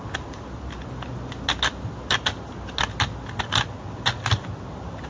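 2x2 gear cube (Gear Shift) being turned by hand: faint, irregular plastic clicks as its lubricated faces and gears turn, some in quick pairs.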